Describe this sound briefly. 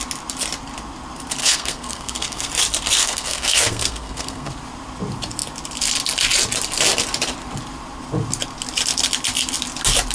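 Trading card packs being torn open by hand.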